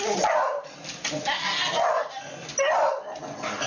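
Dog barking and yipping at a toy helicopter, about four loud barks spread out with short gaps.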